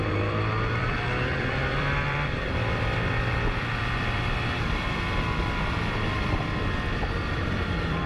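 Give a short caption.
Motorcycle engine accelerating hard.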